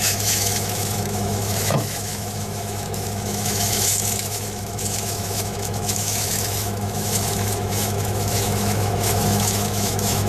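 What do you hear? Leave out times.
Paint roller working resin into 1708 biaxial fiberglass cloth, a continuous wet crackling squish as the air is rolled out of the layers.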